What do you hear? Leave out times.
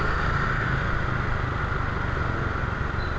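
Suzuki Raider 150 carburetted single-cylinder four-stroke engine running while the motorcycle is ridden.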